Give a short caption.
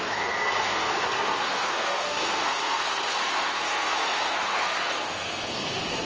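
Big Thunder Mountain Railroad mine-train roller coaster rattling and rumbling along its track, with a couple of brief wheel squeals.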